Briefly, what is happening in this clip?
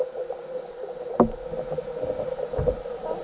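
Underwater sound of a lake picked up by a submerged camera: a steady hum with constant fine crackling and clicks.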